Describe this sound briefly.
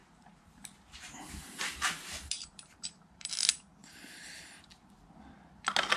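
Small metal parts of an aluminium RC car wheel hub clinking and tapping as they are handled.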